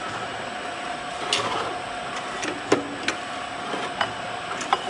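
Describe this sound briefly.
Rotary R.O.P.P. capping machine for wine bottles running.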